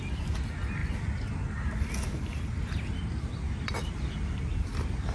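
Metal spoon scraping and tapping on small clay bowls as cooked rice is served, with one sharp tap about three and a half seconds in and a lighter one near the end, over a faint steady low background noise.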